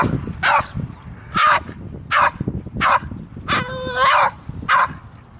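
Boston Terrier barking repeatedly: short, sharp barks about one a second, with one longer, drawn-out yelp about three and a half seconds in.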